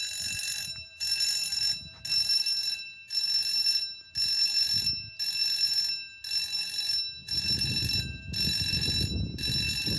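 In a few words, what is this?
level crossing bell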